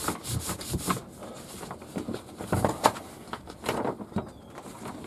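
Large paper instruction sheet rustling and crackling as it is handled and folded over, in several short bursts.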